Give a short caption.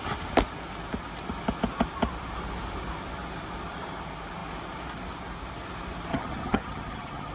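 Hurricane Ian's wind rushing steadily around a car, heard from inside the cabin.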